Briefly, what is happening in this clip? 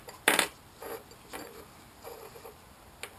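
Long metal engine studs clinking against each other and tapping on a wooden tabletop as they are handled: a few sharp metallic clicks.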